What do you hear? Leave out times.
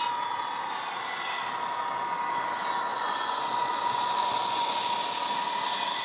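A Bachmann Class 57 model's factory DCC sound decoder playing through its small speaker.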